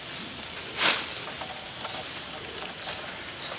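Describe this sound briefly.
Insects buzzing in the forest.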